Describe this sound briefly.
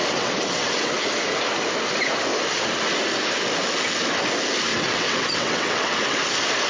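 Heavy earthmoving machinery, a dump truck and a crawler bulldozer, working steadily, with a dense, even mechanical noise throughout.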